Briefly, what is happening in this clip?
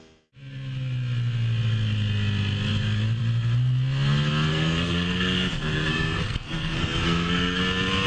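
Ducati Panigale V4's 1103 cc V4 engine pulling hard at high speed.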